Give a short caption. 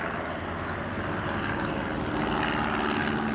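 Single-engine propeller biplane in flight, its piston engine and propeller droning steadily.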